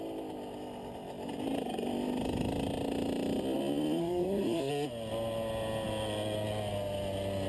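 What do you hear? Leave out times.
Dirt bike engine running steadily under the rider.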